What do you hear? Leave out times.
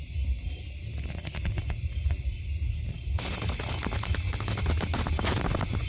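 Night insects trilling steadily in a high, rapidly pulsing tone.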